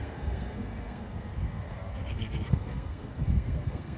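Outdoor ambience between songs: wind rumbling on the microphone under faint crowd voices, with a brief high-pitched cry from a young child about two seconds in.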